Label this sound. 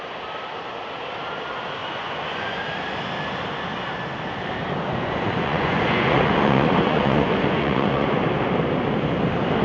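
jet airliner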